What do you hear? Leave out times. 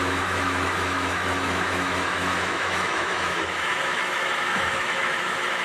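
Winona valve seat and guide machine running, its cutter boring a valve-seat pocket in the cast-iron Willys L-134 block: a steady motor hum under a high, hissing cutting noise.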